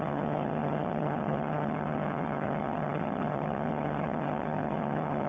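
Paramotor engine and propeller running steadily at cruise power in flight, an even drone with no change in pitch, heard through a Bluetooth headset microphone that cuts off the high end.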